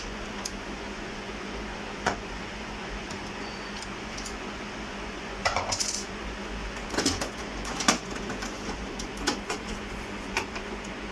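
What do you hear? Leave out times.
Scattered clicks and light clatter of small metal and plastic parts being handled while an HP Scanjet Enterprise 7500 scanner is taken apart with a screwdriver, with a few quick clusters of knocks. A steady low hum runs underneath.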